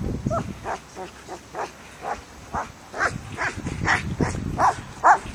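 A Border Collie barking repeatedly in short, quick barks, about two a second, growing louder about halfway through.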